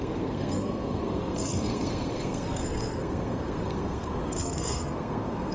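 Steady rush of a waterfall, an even noise with no beat to it, with short high-pitched tones coming and going over it several times.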